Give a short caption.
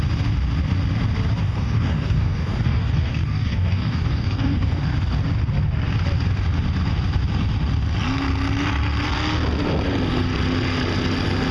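Off-road trucks' engines revving hard while bogging through a mud pit: a steady low drone.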